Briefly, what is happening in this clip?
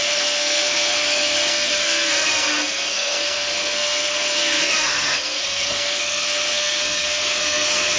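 Electric angle grinder with a thin cut-off disc cutting through sheet steel: a loud, steady grinding hiss over the motor's whine, which dips and recovers as the disc is pushed into the cut.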